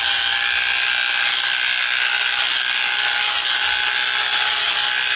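Electric dog grooming clippers with a 10 blade running with a steady, high buzz while shaving a dog's coat short.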